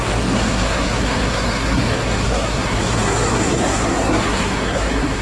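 Steady low rumble and hiss of background noise, with faint voices talking around the middle.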